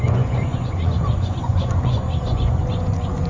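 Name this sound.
monkey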